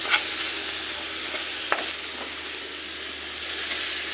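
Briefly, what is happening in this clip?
Chopped onion and tomato sizzling steadily in hot oil in a wok-style pan while a metal spatula scrapes and stirs, knocking against the pan several times.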